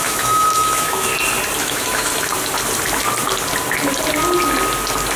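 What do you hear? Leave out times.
Chicken-feet gravy simmering in a wok, bubbling with many small pops.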